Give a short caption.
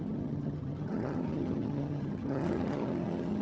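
A child's voice imitating a car engine, one long unbroken "vroom" that rises and falls in pitch several times, like revving.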